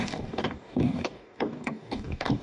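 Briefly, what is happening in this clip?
Long knife tapping and scraping on a wooden plank while cutting.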